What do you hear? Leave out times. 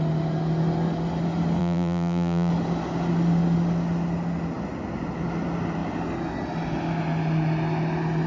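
Mahindra Thar 4x4's engine running under load as it churns through a flooded, muddy field, its note rising and falling with the throttle.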